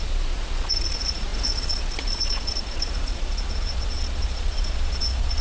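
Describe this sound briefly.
Insects chirring in a continuous, unevenly pulsing high trill over a low rumble.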